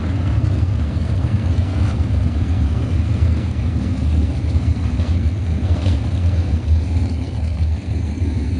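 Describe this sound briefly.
A pack of winged sprint cars runs slowly past behind a pace truck under caution. Their V8 engines give a steady, heavy low rumble at part throttle rather than full-speed racing revs.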